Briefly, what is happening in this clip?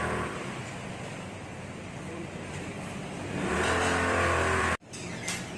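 Street ambience of traffic noise and indistinct voices, in several short stretches joined by abrupt cuts.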